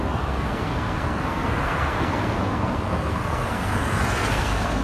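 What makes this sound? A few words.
traffic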